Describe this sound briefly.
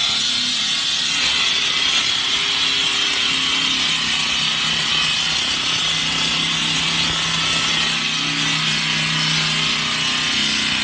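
Large concrete saw's water-fed diamond blade cutting into concrete.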